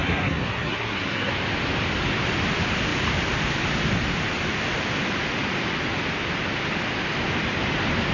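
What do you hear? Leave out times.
Steady rushing noise of breaking ocean surf, with no distinct separate crashes; its tone shifts a little a couple of times.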